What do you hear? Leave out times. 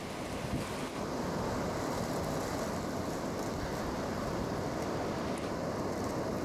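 Hurricane-force wind and driving rain: a dense, steady rush of storm noise with gusts buffeting the microphone.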